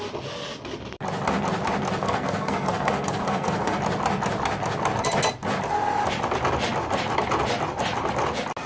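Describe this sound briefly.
Cricut Explore 3 cutting machine running, its motors and rollers moving a sheet of removable smart vinyl through with a steady rasping sound and fast fine ticks.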